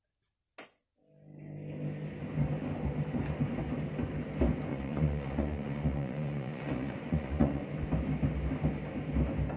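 Front-loading washing machine on its wash action: a click about half a second in, then the drum starts turning, with the motor humming steadily under sloshing water and shoes knocking irregularly against the drum.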